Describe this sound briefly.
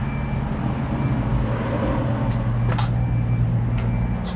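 Steady low electrical or mechanical hum filling the workshop.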